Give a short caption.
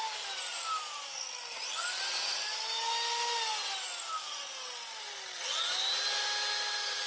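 Corded electric chainsaw cutting branches, its motor pitch sagging as the chain bites into the wood and climbing back as it comes free, again and again.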